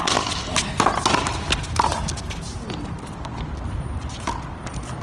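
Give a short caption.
Racquetball rally: sharp smacks of the ball off racquets and the concrete wall, with players' footsteps on the court.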